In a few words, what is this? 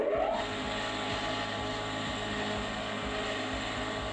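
electric motor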